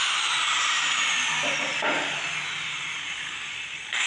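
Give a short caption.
Angle grinder with a diamond blade cutting a quartz countertop slab: a steady high whine that turns rough and grinding while the blade is in the cut.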